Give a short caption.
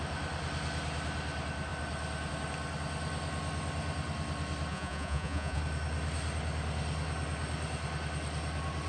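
EMD WDG-4 diesel-electric locomotive working hard as it hauls a container train past.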